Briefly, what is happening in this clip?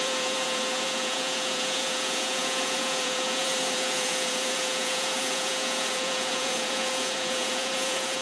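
Belt grinder running with a steady whine over the rush of its belt, sanding a knife's cross-cut micarta handle scales to shape.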